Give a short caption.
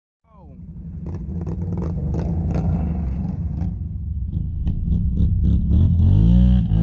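ATV engine running and revving, its pitch rising and falling over and over as the throttle is worked.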